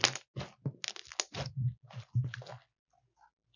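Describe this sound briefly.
Glittery violet slime being stretched, pressed and squeezed by hand, giving irregular sticky crackles and sharp pops.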